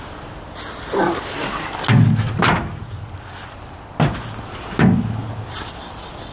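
Aluminum canoe hull being knocked and handled: four loud, hollow thuds in two pairs, each with a short low ring, after a softer bump near the start.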